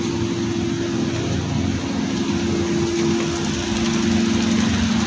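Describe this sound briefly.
Woodworking shop machinery running.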